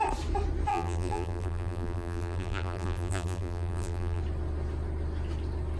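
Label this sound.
baby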